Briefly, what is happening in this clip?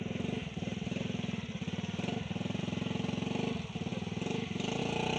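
Small 70cc Chinese motorcycle's single-cylinder four-stroke engine running at low speed while towing a cart heavily loaded with branches.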